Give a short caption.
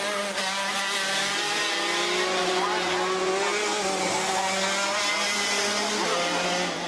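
Hill-climb racing cars at full effort, engines revving hard and changing gear, the pitch climbing and dropping again and again as they brake and accelerate through the bends. Tyres squeal along the way.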